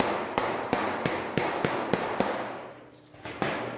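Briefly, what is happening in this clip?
Rapid hammer blows struck up from underneath a bare steel car bonnet, against a shot bag held on top, raising a low spot in the panel.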